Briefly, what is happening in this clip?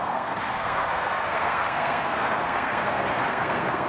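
Motorway traffic.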